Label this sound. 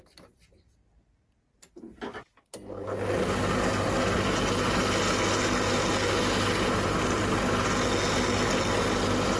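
drill press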